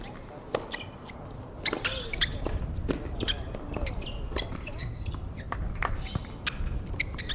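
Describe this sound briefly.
Tennis rally on a hard court.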